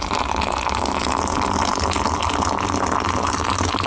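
Liquid trickling steadily, with a fine crackle over a low hum underneath.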